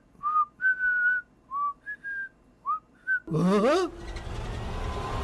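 A person whistling a short tune of about eight brief, clear notes. About three and a half seconds in, a short voiced sound swoops up and down in pitch, followed by a rising wash of noise.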